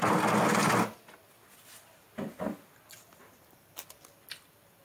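Recording phone being picked up and repositioned: a loud scraping rustle right on the microphone for about a second, then two soft knocks and a few small clicks as it is set down.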